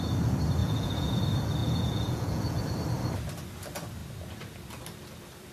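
A low dull rumble that drops away about three seconds in, leaving a few faint laptop keyboard clicks.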